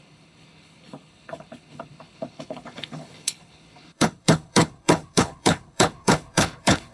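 Hammer striking metal: about a dozen quick, evenly spaced ringing blows, roughly four a second, starting about halfway through. Before them come a few faint light taps and scrapes of metal tools.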